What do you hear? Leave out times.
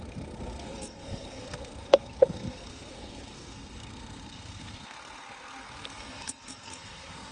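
Bicycle rolling on an asphalt road, heard from a handlebar-mounted phone: a steady rumble of tyres and wind.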